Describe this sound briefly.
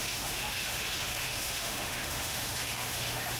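Steady splashing of water pouring from a pipe outlet into a pond tub.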